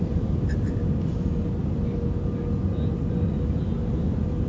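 Steady cabin noise of an Airbus A319-111 on approach, heard from inside at a window seat over the wing: a low, even rumble of engines and airflow, with a faint steady hum riding above it.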